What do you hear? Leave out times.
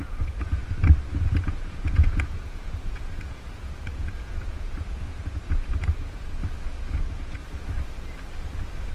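Wind buffeting the microphone of a camera on a moving bicycle, in uneven low gusts, with scattered knocks and rattles from the bike over cracked, broken asphalt.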